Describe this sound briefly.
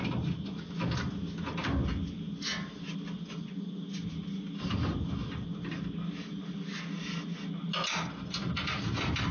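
Scattered metal clinks, knocks and rattles of a car's front bumper and nose assembly being held up against the front end while carriage bolts and washer nuts are started by hand.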